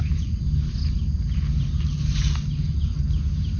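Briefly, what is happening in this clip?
Outdoor ambience: a steady low rumble under a steady insect drone, with many short falling chirps and a few light knocks.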